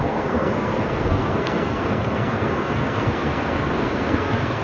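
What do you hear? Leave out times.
Steady rushing of river current around the wader, with wind on the microphone.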